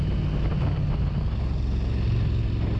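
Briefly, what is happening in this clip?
Motorcycle engine running under way, its note rising and falling several times as the throttle and speed change.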